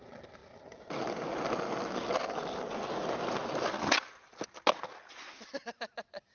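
Skateboard wheels rolling on asphalt, a steady rumble for about three seconds that ends in a sharp smack as the skater bails. The board then clatters on the pavement in several separate knocks.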